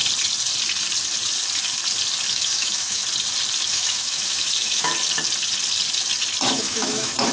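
Chopped tomatoes frying in hot oil in a pan, sizzling steadily. Near the end a metal spoon stirs and scrapes the pan, adding a few clicks.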